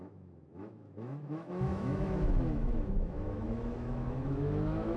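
Porsche Carrera 4S and Tofaş Doğan SL launching side by side from a standstill at a traffic light. Engines rev lightly at first, then go to full throttle a little over one and a half seconds in. The pitch climbs, drops at a gear change, and climbs again.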